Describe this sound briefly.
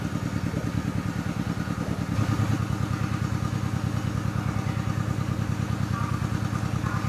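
A small engine idling steadily with a low, even drone.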